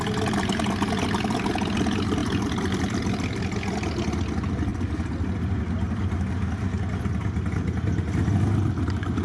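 A car engine idling steadily.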